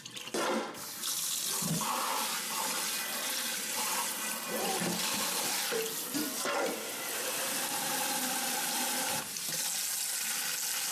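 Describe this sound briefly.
Kitchen tap running hard into a stainless steel sink and a stainless steel dog bowl as the bowl is rinsed and refilled, with a few clanks along the way.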